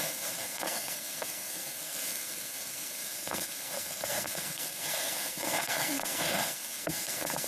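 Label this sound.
cat camera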